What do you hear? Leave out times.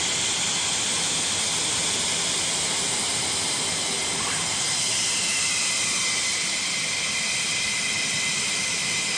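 F-15E Strike Eagle twin jet engines running on the ramp: a steady high whine over a loud hiss.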